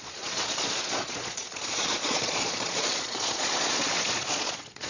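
Packaging crinkling and rustling as a camera lens is unwrapped by hand: a dense run of crackles that swells about two seconds in and dies away near the end.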